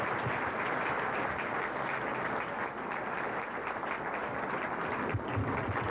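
Audience applauding, the clapping thinning out toward the end.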